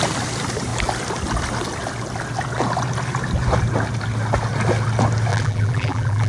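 A retriever swimming away through still floodwater: soft sloshing and lapping of its wake with many small splashes and drips. A steady low hum runs underneath.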